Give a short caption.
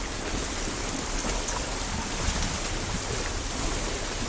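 Steady underwater hiss and churn of a swimming pool heard through a submerged camera, with a front-crawl swimmer's arm strokes and kicks stirring the water.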